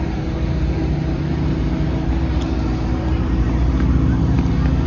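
A steady low mechanical hum with a constant drone, slightly louder in the last couple of seconds.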